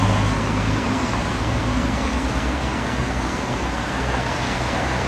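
Steady background hum and hiss of distant road traffic, with no distinct events.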